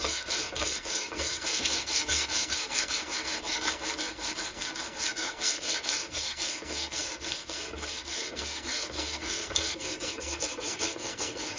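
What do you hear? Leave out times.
A belt grinder runs with a steady hum while a steel knife blade is pressed against the belt and lifted off, so the grinding noise swells and drops.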